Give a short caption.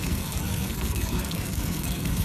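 Water trickling steadily through a small backyard pond's rock stream, with short splashes now and then, several times, from a white-throated sparrow bathing in the shallows.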